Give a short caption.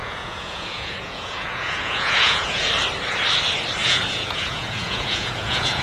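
JetCat P20SX miniature kerosene turbine in a foam MB-339 model jet, a high-pitched whine over a jet rush, swelling and fading as the model flies past.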